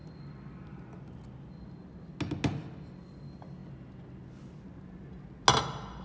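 Cookware clatter at a stainless-steel pot: two quick knocks about two and a half seconds in, then one sharp clank that rings briefly near the end, the loudest sound here. A low, steady hum sits underneath.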